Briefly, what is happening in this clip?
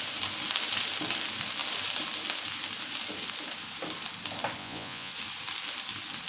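Chopped garlic sizzling in hot oil in a kadai (wok), stirred with a wooden spatula, with a few light knocks of the spatula against the pan.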